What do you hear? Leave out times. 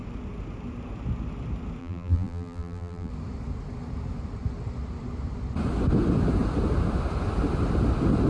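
Pickleball paddles hitting a plastic ball.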